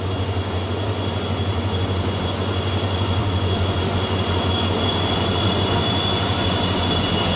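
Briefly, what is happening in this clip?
Diesel locomotive hauling a goods train, approaching and running past the platform, growing steadily louder. Its engine gives a deep steady rumble, with a thin high whine held above it.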